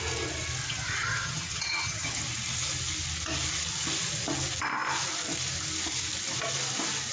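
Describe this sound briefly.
Sliced red onions sizzling in hot oil in a nonstick pan, stirred with a wooden spatula that scrapes and taps against the pan many times.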